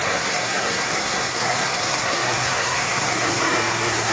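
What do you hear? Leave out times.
Small stationary diesel engine running steadily, driving a belt-driven coffee pulper as coffee cherries are fed through it.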